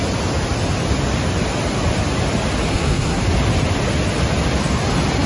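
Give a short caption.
Minoh Falls waterfall.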